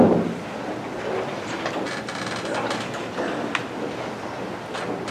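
Knocks and scrapes of people moving about a darkened stage during a scene change. There are two louder thuds just after the start, then scattered light clicks and soft shuffling.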